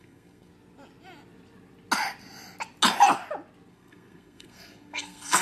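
A young child coughing, three short loud coughs a second or two apart.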